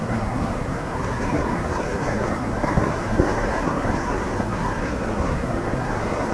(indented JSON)
{
  "title": "Estrada Gaspar Corte-Real, Angra do Heroísmo, Portugal - Clube Nautico",
  "date": "2019-11-08 11:27:00",
  "description": "These recordings are part of the Linschoten Workshop, a work done with the students of the Francisco Drummond school of eighth year.\nA sound landscape workshop with which a mapping has been made walking the city of Angra do Heroísmo, a world heritage site, through the Linschoten map, a map of the XVi century, which draws the Renaissance city. With the field recordings an experimental concert of sound landscapes was held for the commemorations of UNESCO. 2019. The tour visits the city center of Angra. Jardim Duque da Terceira, Praça Velha, Rua Direita, Rua São João, Alfandega, Prainha, Clube Náutico, Igreja da Sé, Igreja dos Sinos, Praça Alto das Covas, Mercado do Duque de Bragança-Peixeria.\nRecorded with Zoom Hn4pro",
  "latitude": "38.65",
  "longitude": "-27.22",
  "altitude": "6",
  "timezone": "Atlantic/Azores"
}